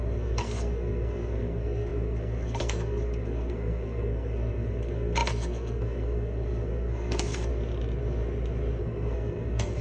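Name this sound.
paint bottle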